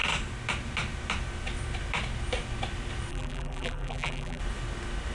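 Irregular sharp plastic clicks and taps, a few a second at first and sparser later, as a plastic deli cup is knocked and tapped to empty out its debris.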